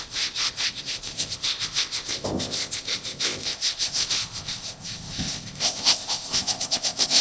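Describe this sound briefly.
A small wooden stick rubbed rapidly back and forth along a leather boot's welt and sole edge, in quick scraping strokes.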